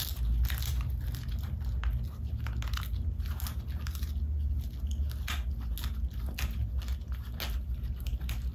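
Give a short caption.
A dog chewing a dried beef chew stick.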